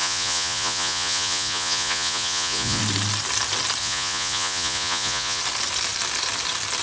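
Hot oil in a nonstick frying pan sizzling steadily with fine crackling pops as salmon pieces fry in it.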